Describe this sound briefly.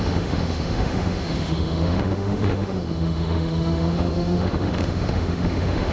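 Multirotor drone's propellers and motors running steadily, with a high whine over a low hum.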